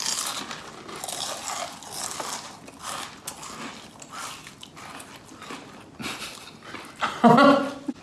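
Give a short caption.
Honey butter potato chips crunched and chewed by two people with mouths stuffed full, loudest at the first bite and going on as a run of smaller crunches.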